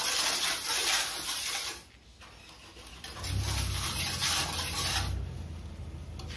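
Float or trowel scraping and rubbing along fresh cement plaster at a wall edge, in two spells with a short pause between them. A low rumble sits under the second spell.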